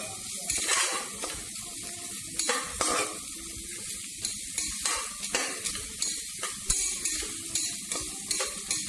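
Onions, whole spices and green chilies sizzling in hot oil in an aluminium pressure-cooker pot. A metal spatula stirs and scrapes the pot now and then.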